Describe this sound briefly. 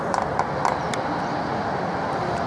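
Passing electric train.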